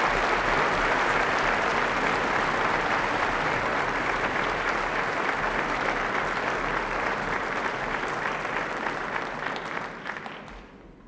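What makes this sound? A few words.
audience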